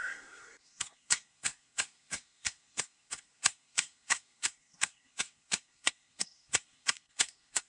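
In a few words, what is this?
garden hoe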